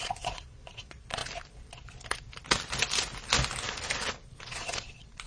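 Plastic bag and shredded gift filler crinkling and rustling as handfuls of white shreds are pulled out and pushed into a small glass jar. The crinkling comes in uneven spells and is loudest about two and a half to three and a half seconds in.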